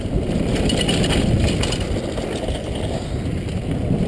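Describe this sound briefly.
Downhill mountain bike descending a dusty, rocky trail, heard from a helmet-mounted action camera.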